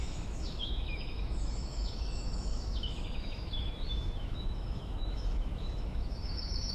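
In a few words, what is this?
birds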